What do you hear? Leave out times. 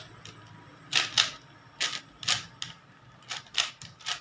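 Plastic 4x4 speed cube turned fast by hand: irregular sharp clicks as the layers turn and snap into line, sometimes several in quick succession.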